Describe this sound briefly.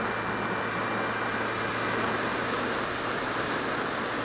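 Electric motor and propeller of a Phoenix 1600 RC glider running steadily under climb power: a thin high whine over heavy wind rush, heard from a camera mounted on the wing.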